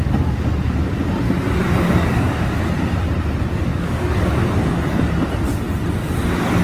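Amtrak Pacific Surfliner bilevel passenger cars rolling past close by, a steady loud rumble of wheels on the rails.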